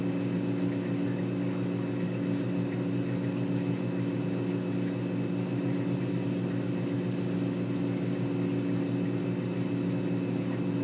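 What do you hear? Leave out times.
Saltwater reef aquarium's pumps and circulating water running steadily: a constant low hum over an even hiss of moving water.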